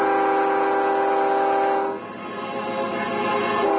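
A train horn sounds a steady multi-note chord. One long blast lasts about two seconds, and after a short break a second, shorter blast comes near the end.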